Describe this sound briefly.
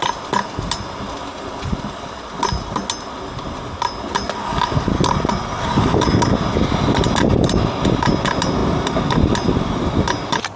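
Stunt scooter rolling on concrete: the wheels rumble over the pavement.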